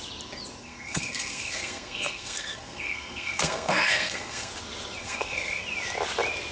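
Two sharp knocks about two and a half seconds apart, the second followed by a brief scrape, from hand work at a freshly dug hole. A bird calls behind them in short wavering phrases several times.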